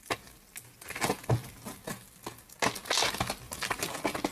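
Foil wrapper of a Pokémon card booster pack being handled and torn open: faint, irregular crinkles and crackles, loudest about two and a half seconds in.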